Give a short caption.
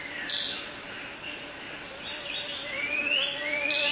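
Rainforest ambience: a steady high-pitched insect drone.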